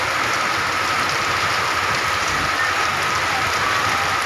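Heavy rain pouring steadily onto a wet paved street, an even, unbroken hiss.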